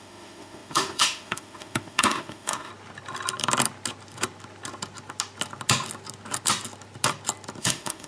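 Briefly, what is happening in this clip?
Irregular sharp metallic clicks of a hook pick tapping and lifting the spool security pins of a Schlage Everest pin tumbler cylinder held under tension. The core is sitting in a false set.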